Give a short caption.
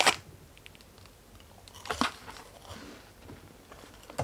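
Plastic wrapper of a packet of Ritz vanilla-cream sandwich crackers crinkling and crackling as it is handled, in short irregular bursts, with crunching as a cracker is bitten.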